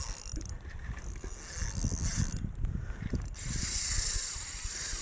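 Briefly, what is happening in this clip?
Spinning reel being cranked, its gears whirring and clicking as the line is retrieved.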